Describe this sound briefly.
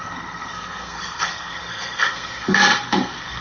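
A metal spoon knocking and clinking against a nonstick frying pan while chopped red cabbage and vegetables are stirred. A few scattered clinks.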